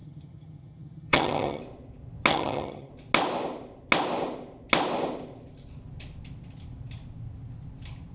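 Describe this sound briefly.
.22 Walther GSP target pistol shots, heard from down by the targets: ten sharp cracks, each with an echoing tail.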